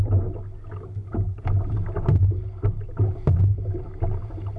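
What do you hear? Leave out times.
Kayak being paddled hard through choppy water.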